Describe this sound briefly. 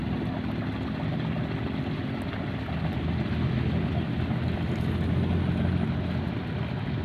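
A motor running steadily in the background: an even low drone with a hiss over it.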